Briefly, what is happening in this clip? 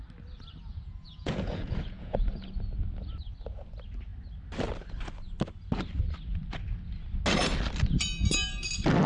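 Close-up handling of a sports bag and filming kit.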